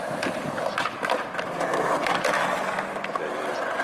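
Skateboard wheels rolling on concrete, with a few sharp clacks of the board, a pair about a second in and another pair just past two seconds.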